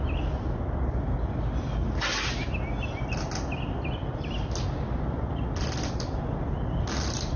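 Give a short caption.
Masking tape being pulled off its roll and laid down in several short rasping rips, about five, the first the loudest, over a steady low hum.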